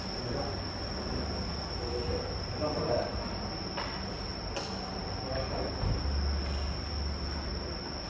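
A steady high-pitched tone with a low hum beneath, faint distant voices around the middle, and a single light click about four and a half seconds in.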